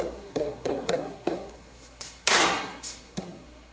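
Pen tapping and knocking against an interactive whiteboard's surface while numbers are written, with about five sharp taps in the first second and a half. About halfway through comes a short, loud rush of noise, then one more knock.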